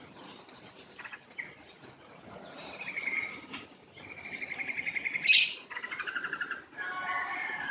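A songbird singing in rapid trilled phrases, starting about two and a half seconds in. The longest trill ends in a sharp high note around the middle and is the loudest part. More trills and warbling follow.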